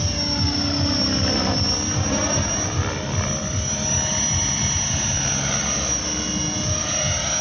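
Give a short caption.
Radio-controlled model helicopter flying, with a steady high-pitched whine and rotor drone.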